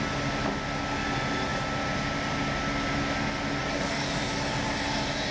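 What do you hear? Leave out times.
Industrial woodworking saw running steadily and cutting timber.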